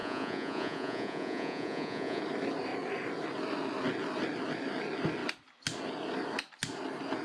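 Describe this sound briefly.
Small handheld gas torch burning with a steady hiss while its flame is passed lightly over a 3D-printed plastic part to burn off fine stringing.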